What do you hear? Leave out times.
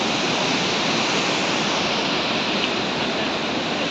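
Steady rushing of water pouring out of a dam's open spillway gates and churning down the river rapids below.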